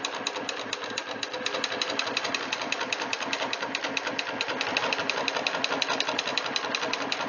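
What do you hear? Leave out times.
Golden Wheel CSU 8671DN industrial sewing machine starting suddenly and stitching at speed, its needle mechanism clattering in a rapid even rhythm as it sews binding tape onto a fabric edge.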